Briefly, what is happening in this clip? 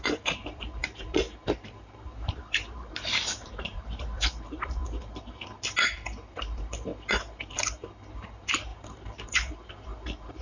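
A person chewing and biting food close to the microphone: a steady run of short, sharp, irregular mouth clicks and smacks.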